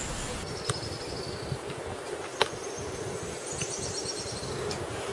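Insects trilling: two short, high, rapid trills, one about a second in and one around four seconds in, with a few faint clicks.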